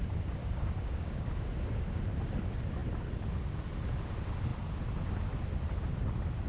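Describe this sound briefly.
Steady wind noise buffeting the microphone of a moving motorcycle, mixed with the bike's road and engine noise, heaviest in the low end.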